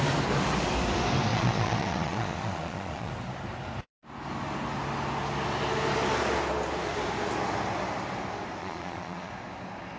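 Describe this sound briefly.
Highway traffic passing close below: lorries and cars going by, their tyre and engine noise swelling and fading as each one passes.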